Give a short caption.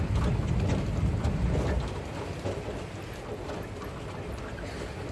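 A moving vehicle's engine and road noise, heard from its open rear bed, as a steady low rumble.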